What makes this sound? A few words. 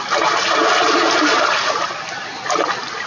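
water splashing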